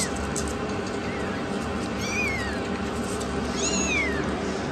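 Young kitten mewing: four short high-pitched mews, one faint, each arching or falling in pitch, over a steady low hum that cuts off abruptly near the end.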